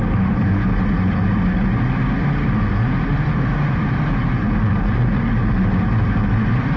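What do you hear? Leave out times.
Small open-class dirt-track race car's engine running hard at racing speed, heard from a camera mounted in the car's roll cage.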